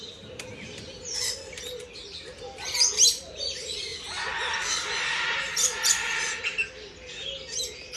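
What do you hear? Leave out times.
Birds chirping and tweeting.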